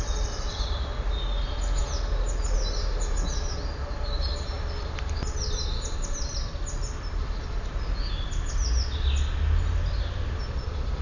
hamm, haus kentrop
nearby a small lake in a samm private park area on a sunny morning. cars passing by some steps on the stoney passway
soundmap new - social ambiences and topographic field recordings